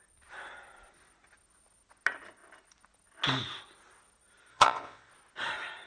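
Metal car parts and tools being handled on a tiled floor: a few knocks and short scraping noises, with a sharp metallic clank about four and a half seconds in, the loudest sound.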